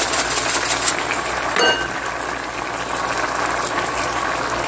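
A pan of mung bean stew simmering with a steady bubbling hiss. A little under two seconds in comes a single sharp clink, the loudest moment.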